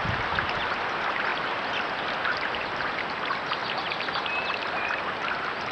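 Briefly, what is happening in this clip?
Small pond fountain spraying and splashing steadily into the pond water.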